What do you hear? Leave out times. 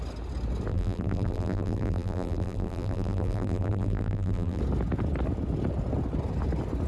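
GAZ-69A's four-cylinder engine running as the jeep drives down the road, with a steady low rumble and road noise. The engine has a freshly replaced crankshaft.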